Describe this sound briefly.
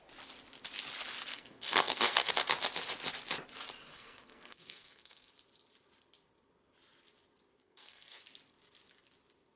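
Kitchen handling sounds: scattered light knocks.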